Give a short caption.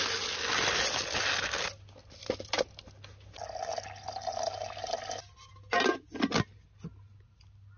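Camp cooking handling sounds.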